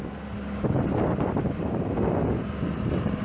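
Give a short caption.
John Deere 120C excavator's four-cylinder turbo diesel running, with steady low tones that fade in and out, under gusting wind noise on the microphone.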